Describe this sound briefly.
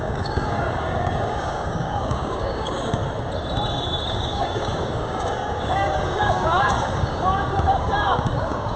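Basketball game sound in a gym: a ball dribbling on a hardwood floor amid scattered shouts from players and spectators, echoing in the large hall.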